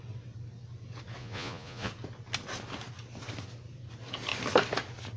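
Handling of a fabric car seat and its cover: scattered rustles and small knocks, loudest about four seconds in, over a steady low hum.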